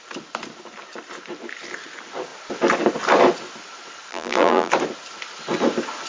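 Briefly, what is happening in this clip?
Red silicone spatula folding food colouring into stiff meringue in a plastic bowl.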